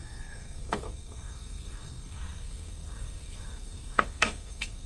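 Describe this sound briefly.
Crows cawing in the background, short calls scattered throughout. Several sharp clicks and knocks are the loudest sounds, as the plastic lamp casing is handled and unscrewed.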